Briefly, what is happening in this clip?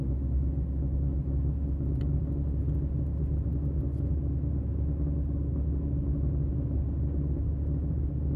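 Steady engine and road rumble heard from inside the cabin of a 2001 Saab 9-5 Aero on the move, its 2.3-litre turbocharged four-cylinder running under way.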